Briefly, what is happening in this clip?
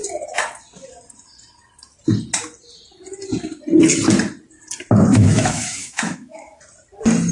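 Hands squeezing and rubbing a raw whole chicken in a wet herb-and-spice chermoula marinade in a pot: wet squelching and slapping in irregular bursts, with short silent gaps.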